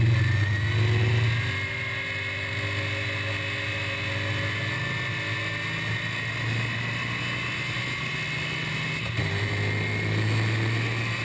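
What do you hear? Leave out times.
1965 BTM Cheetah roadster's small-block Chevrolet V8 at racing speed, heard from the cockpit: the engine note climbs and drops again and again as the car accelerates up through the gears and lifts off for corners.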